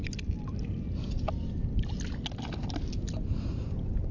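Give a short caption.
Water sloshing and splashing with small drips as a hand reaches through shallow seawater to the sandy bottom, over a steady low rumble.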